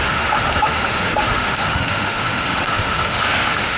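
Meat sizzling in a preheated cast-iron Dutch oven over charcoal, a steady sizzle that starts as the meat is tipped in, with a few light clicks as it is stirred.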